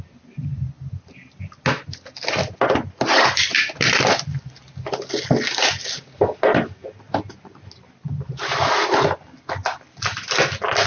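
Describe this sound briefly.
Packaging of a Panini Prime hockey card box being torn open and handled.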